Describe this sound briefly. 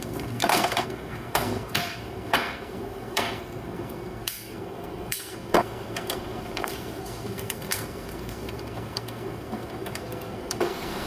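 Irregular clicks and knocks of hands handling gear on a wooden tabletop: cables and plastic parts rattled in a plastic tub and items set down on the table. A faint low hum runs underneath.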